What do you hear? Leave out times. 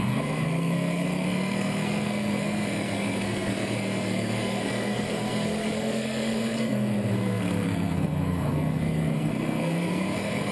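305 cubic-inch Chevrolet V8 of a bomber-class race car, heard from inside its stripped cockpit. It runs hard on the straights.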